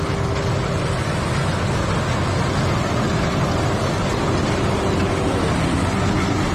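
Tracked rice combine harvester running at work in a paddy field: a steady engine drone with a thin, steady whine over it as the machine cuts and threshes the crop.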